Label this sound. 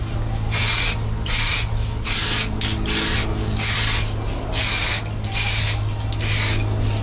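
spray can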